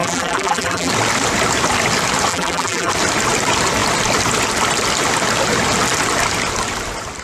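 Mountain stream water rushing and splashing over granite rocks and small cascades, a steady rush full of fine crackles, fading out in the last second.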